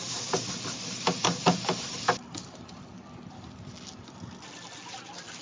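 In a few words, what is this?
plastic bag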